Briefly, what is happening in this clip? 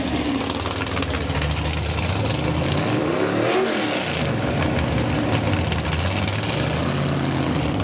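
Drag cars' engines at the strip.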